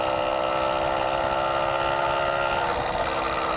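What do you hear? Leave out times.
Small motorized bicycle engine running under way at a steady cruise.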